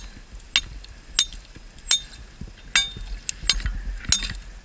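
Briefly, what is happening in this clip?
Underwater, a metal bar striking the steel door of a sunken ship.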